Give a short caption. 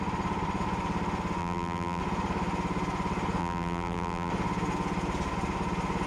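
Woodland Mills HM122 portable bandsaw sawmill running at working speed: its small gasoline engine drives the band blade with a steady drone and an even whine.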